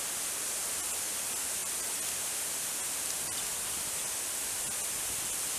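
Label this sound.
waterfall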